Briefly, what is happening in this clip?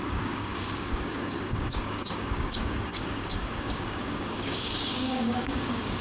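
A baby palm squirrel squeaking.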